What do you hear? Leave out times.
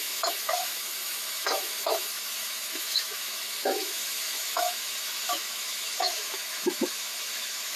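Beef pieces searing in a hot steel wok, a steady sizzle, with the metal wok ladle clinking and scraping against the pan as the pieces are turned.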